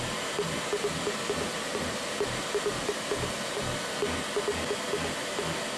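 Handheld hair dryer blowing steadily on wet, freshly permed hair, with short irregular blips over the steady rush of air.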